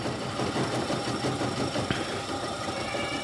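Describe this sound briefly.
Metal lathe running steadily, turning a motor's rotor shaft while the cutting tool machines its weld-built bearing seat back down to bearing size.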